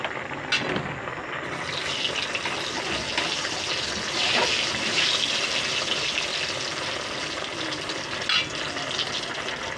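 Nigella seeds and dried red chillies sizzling and crackling in hot oil in a metal kadhai: a tadka being tempered. The sizzle picks up about one and a half seconds in. There is a sharp knock about half a second in and a louder one near the end.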